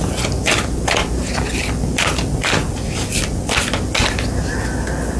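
A deck of oracle cards shuffled by hand: faint, irregular soft flicks and taps of the cards.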